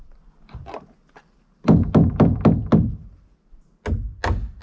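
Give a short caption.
Hammer driving nails into pine framing studs.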